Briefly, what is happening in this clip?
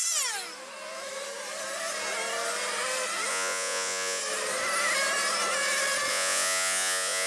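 Several 1/8-scale nitro RC buggies' small two-stroke glow engines running hard around a track. Many overlapping high-pitched engine notes glide up and down as the cars accelerate, brake and pass by.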